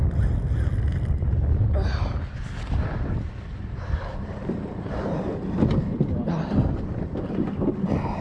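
Wind buffeting the microphone over a small boat's outboard motor running steadily at low speed.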